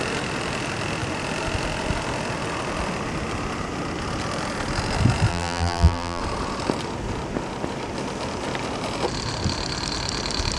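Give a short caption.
Electric motor and gearbox of a micro-scale RC crawler whining as it crawls through snow, the pitch wavering with the throttle.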